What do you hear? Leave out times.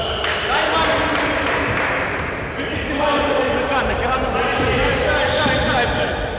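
Indoor basketball play: the ball bouncing on the court floor, sneakers squeaking in short high chirps, and players calling out, all echoing in a large hall.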